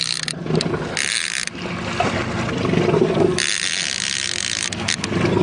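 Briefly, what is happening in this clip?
A fishing boat's motor running with a low steady hum, under a rushing noise that comes and goes.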